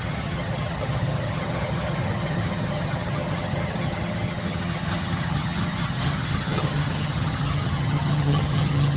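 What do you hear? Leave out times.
BMW K 1200 R motorcycle's inline-four engine starting.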